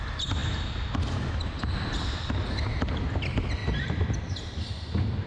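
Basketball bouncing repeatedly on a court during a pickup game, with players' movement around it, heard from a GoPro worn on a player's head.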